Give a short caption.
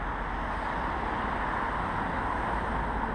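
Steady city road traffic: cars driving past at a busy intersection.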